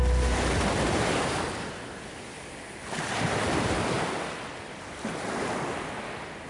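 Ocean surf: waves breaking and washing up the shore, rising in a swell about two and a half seconds in and again about five seconds in.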